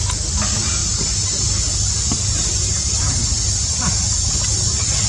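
Steady high-pitched insect chirring with a low rumble underneath, and a few faint short clicks about half a second in and again in the middle.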